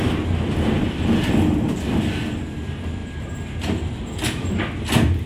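Interior running noise of a V3A-93-M tram: a steady low hum with wheel-and-rail rumble. In the second half comes a run of sharp clunks from the track, the last near the end the loudest.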